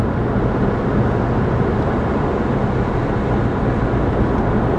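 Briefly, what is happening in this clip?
Steady road and engine noise of a car cruising at highway speed, heard from inside the cabin.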